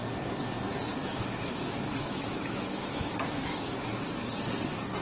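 A whiteboard being wiped clean by hand in quick back-and-forth strokes, a dry rubbing sound with each stroke, with a small tap about two and a half seconds in.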